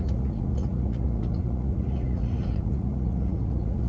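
Steady low hum inside a car cabin, with a few faint clicks of chewing.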